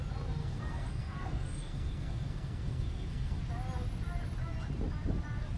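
Busy city street ambience: a steady low rumble of motorbike and car traffic, with scattered voices of passers-by in the background.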